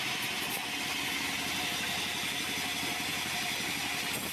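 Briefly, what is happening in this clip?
Bandsaw mill running, its blade cutting through a block of acacia wood; the rasping cut swells and eases several times as the block is fed through and repositioned, over a steady machine hum.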